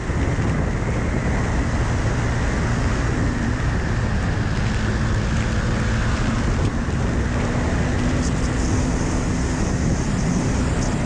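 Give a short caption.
KTM Duke 390 single-cylinder motorcycle engine running at road speed under heavy wind rush on the camera microphone. The engine note holds fairly steady, drifting slowly up and down.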